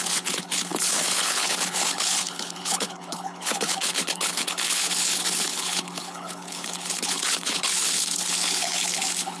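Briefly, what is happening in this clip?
Sheet of white sandwich-wrapping paper crinkling and crackling as it is folded and pressed tightly around a sandwich, a dense run of small sharp crackles, with a low steady hum underneath.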